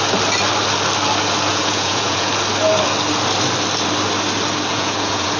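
Minced meat (qeema) frying in a pan: a faint, steady sizzle, with a few light ticks about half a second in.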